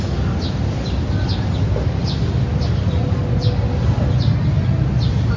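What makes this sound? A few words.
bird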